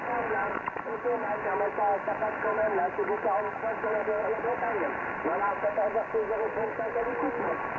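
A distant station's voice received on the 11-metre band through the transceiver's speaker, thin and cut off above about 3 kHz, in a steady hiss of band noise.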